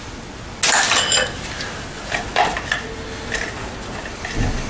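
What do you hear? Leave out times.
Hand tools, including a hot glue gun, being handled in glue-pull dent repair: a few sharp clicks and clacks.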